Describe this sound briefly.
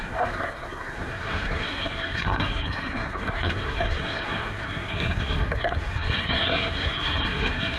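Choppy lake water slapping and splashing against a kayak's hull as it moves through the waves.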